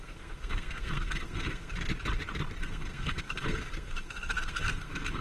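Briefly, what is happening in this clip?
Mountain bike rolling fast down a rough dirt singletrack: steady tyre rumble on the ground with constant small rattles and knocks from the bike jolting over bumps. A steady high buzz runs underneath, stronger in stretches.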